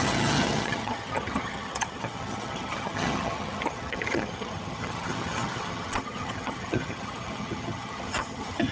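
Ring spanner clinking on the bolts of a Toyota Avanza's back-door latch striker as the two 10 mm bolts are loosened and the striker is pushed forward by hand: scattered sharp metal clicks and taps, about ten in all, with the loudest a little past the middle. A steady rushing noise cuts off just under half a second in.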